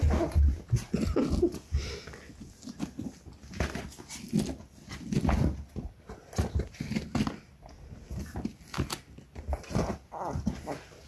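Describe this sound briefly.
Young puppies, 25 days old, giving small squeaks and grunts as they move about. Their paws scuffle and click through wood-pellet litter and rustle across bedding.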